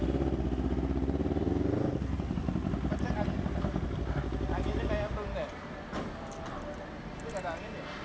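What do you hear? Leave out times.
Kawasaki Z250 parallel-twin engine running at low revs as the bike rolls slowly.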